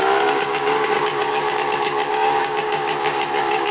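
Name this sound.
dirt bike engine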